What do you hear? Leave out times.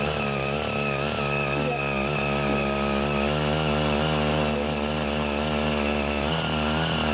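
CY80 mini cultivator's 5 hp engine running steadily under load as its six rotary tines churn hard red laterite soil, the engine note wavering slightly as the blades bite.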